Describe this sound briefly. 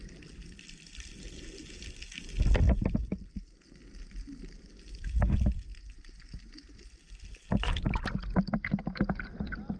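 Seawater heard from a camera held by a snorkeller: muffled underwater sound with two loud low rushes of moving water.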